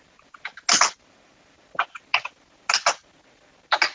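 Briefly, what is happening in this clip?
Computer keyboard being typed on: short, irregular bursts of key clicks with gaps between them.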